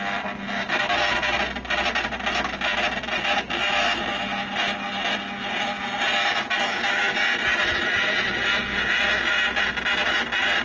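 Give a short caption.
Small electric motor driving a model elevator car along its shaft, running with a steady whirring, scraping sound.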